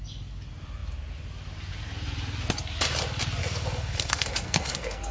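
A metal spoon scooping and scraping cooked rice around an aluminium pot, with sharp clinks of metal on metal between about two and a half and four and a half seconds in, over a steady low rumble.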